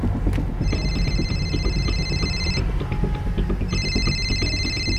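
Mobile phone ringing with a trilling ringtone: two rings of about two seconds each, about a second apart, over a low steady rumble.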